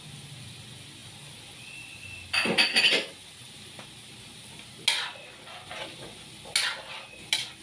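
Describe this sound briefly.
A metal spatula clinks and scrapes against a large aluminium wok as chicken pieces are stirred in their sauce.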